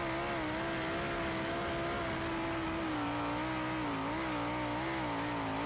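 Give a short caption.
Sprint car V8 engines running hard on a dirt track, the engine note rising and falling with the throttle.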